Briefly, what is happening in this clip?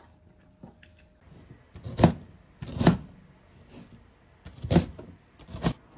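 Two bursts of crunching from bites into crisp toasted bread pizza.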